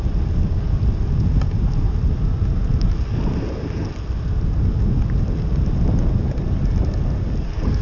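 Heavy wind rumbling and buffeting over a helmet-mounted microphone as a bicycle descends a wet paved road at speed.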